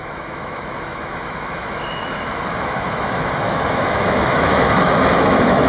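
Electric locomotive hauling a train of passenger coaches approaching, its running noise and rail rumble growing steadily louder and reaching full strength about five seconds in.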